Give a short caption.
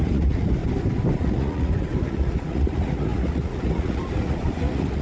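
Wind buffeting the phone's microphone in an irregular low rumble, with the surf of the sea washing underneath.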